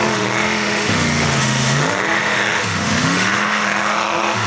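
Mega mud truck's engine revving hard as it races across the dirt, the pitch climbing and then dropping off sharply three times.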